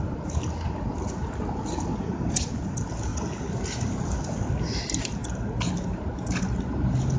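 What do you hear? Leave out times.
Footsteps and handling noise from a cell phone carried while walking on a paved sidewalk.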